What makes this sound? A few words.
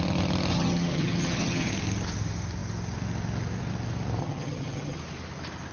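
car engine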